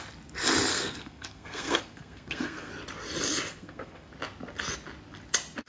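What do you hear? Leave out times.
A person eating from a bowl of noodles and vegetables in spicy broth.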